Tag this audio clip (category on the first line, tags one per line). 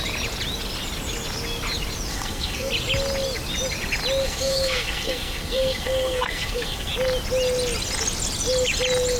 Sound effects > Animals
BIRDSONG
FROGS
LAKE
NATURE
WILDLIFE